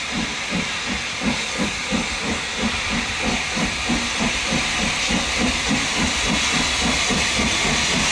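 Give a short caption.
Steam locomotive starting away with its cylinder drain cocks open, hissing steam.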